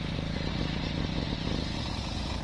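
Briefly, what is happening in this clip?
Large table-mounted circular sawmill saw ripping jackfruit-wood timber lengthwise: a loud, steady rasp of the blade in the wood over the machine's running motor.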